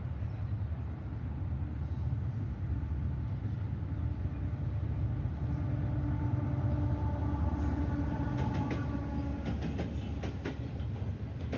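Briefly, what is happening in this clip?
Pakistan Railways Green Line passenger train passing close by at about 45 km/h. First the diesel locomotive's low rumble builds, with a steady pitched note as it draws near.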